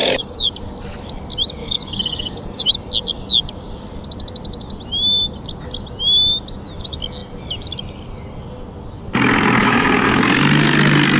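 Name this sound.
engine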